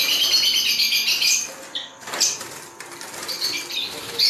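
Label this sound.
lovebird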